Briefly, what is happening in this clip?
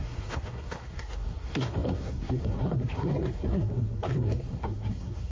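VHS tape playback noise.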